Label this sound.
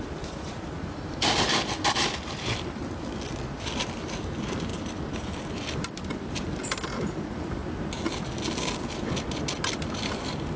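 gravel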